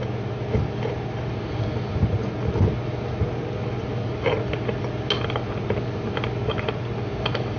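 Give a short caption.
Small steel nuts being turned onto threaded M6 studs and a steel mini-lathe carriage part handled on a wooden bench: scattered light metal clicks and clinks.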